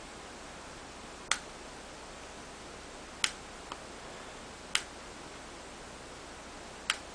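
Four sharp, isolated clicks, a second and a half to two seconds apart, as fingers press and handle a plastic screen-protector film on an iPod touch.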